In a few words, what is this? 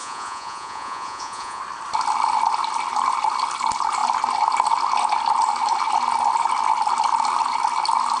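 water stream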